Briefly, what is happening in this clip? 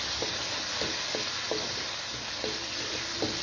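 Sliced Chinese sausage and garlic frying in oil in a wok, sizzling, with the short clicks and scrapes of a spatula stirring.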